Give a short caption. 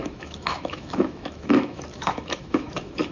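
Crunchy bites and chewing of a white chalk block coated in green clay: a long irregular run of sharp crunches with softer chewing between them.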